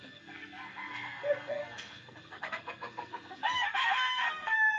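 Gamecock rooster crowing loudly, starting about three and a half seconds in and ending on a long held note, with shorter, fainter calls from other roosters before it.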